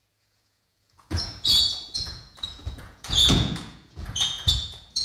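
Table tennis rally: the ball clicks off the bats and bounces on a Donic table, with a short ringing ping on each hit, about two hits a second. It starts about a second in, echoing in a sports hall.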